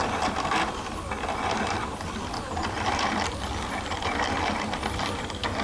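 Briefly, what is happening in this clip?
Stepper motors of the Cyclone PCB Factory, a small 3D-printed CNC milling machine, driving a pen across paper to draw a gear outline. They make a faint, continuous mechanical whirring, a quick run of short whines changing pitch, with small ticks as each move starts and stops.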